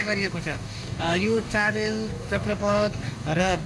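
A man talking over the low, steady running of idling motorcycle engines and street traffic.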